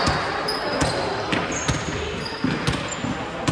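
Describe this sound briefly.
Basketball bouncing irregularly on a wooden court during play.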